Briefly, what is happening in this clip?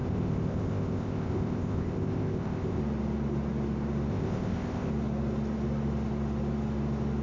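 A steady low hum under an even hiss, with no sudden sounds.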